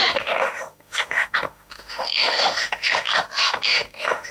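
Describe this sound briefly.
Hand-cranked paper karakuri toy running: its paper and cardboard cams and gears scrape and crackle in uneven spurts as the crank wheel is turned and the paper train goes round its track.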